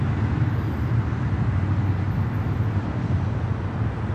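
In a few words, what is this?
traffic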